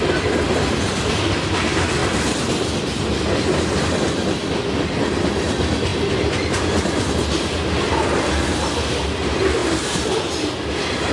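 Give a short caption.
Freight train of covered hopper cars rolling past, wheels clattering over the rail joints with a steady rumble.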